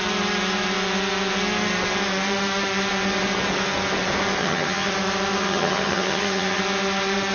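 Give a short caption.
Hexacopter's electric motors and propellers buzzing loudly at a steady pitch, picked up close by the onboard microphone.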